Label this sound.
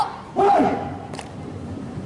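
group shouting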